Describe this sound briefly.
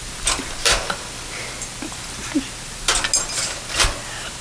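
Irregular metallic clicks and rattles from a wire budgie cage as a puppy paws at its bars.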